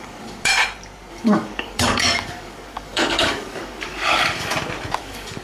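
Metal ladle and spoon clinking and scraping against ceramic bowls and a plate while sauced fusilli is dished up: about five short clatters, the loudest a little before the middle.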